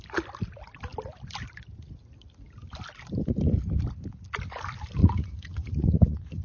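Water splashing and trickling as hands move through shallow river water, then from about three seconds in heavier, low sloshing close to the microphone.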